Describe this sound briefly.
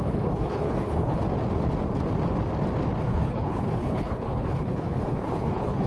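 Benelli RFS150i motorcycle's 150 cc single-cylinder engine running at a steady cruise of about 45–50 km/h on a gravel road, mixed with heavy wind noise on the chest-mounted microphone.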